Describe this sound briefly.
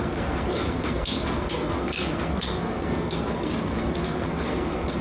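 Spoons clicking and scraping against bowls while two people eat fried rice and soup, with soft sipping and eating sounds.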